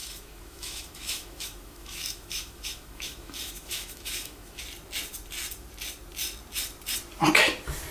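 Double-edge safety razor with a Gillette 7 O'Clock Super Platinum blade scraping through lathered stubble in short, quick strokes, about three to four a second, a crisp rasp with each stroke. Near the end the strokes stop and louder knocks follow.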